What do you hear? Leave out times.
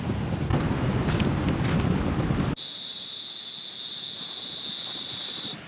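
A pot heating on a portable gas camp stove.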